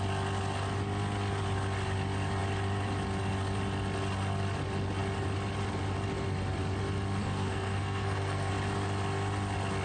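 Motorboat engine running steadily at cruising speed, a constant drone with no change in pitch, over the rush of water from the wake.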